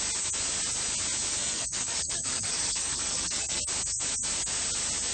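Steady tape hiss from a blank, signal-free stretch of an old recording, broken by several split-second dropouts.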